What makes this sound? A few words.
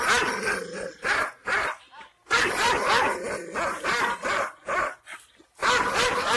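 dog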